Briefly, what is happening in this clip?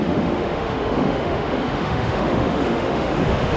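Whitewater rapids rushing steadily around an inflatable kayak as it runs the river, the churning water close to the microphone, with some buffeting on it.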